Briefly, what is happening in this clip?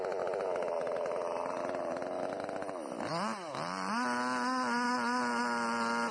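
Large gasoline chainsaw with a long bar cutting into a thick tree trunk.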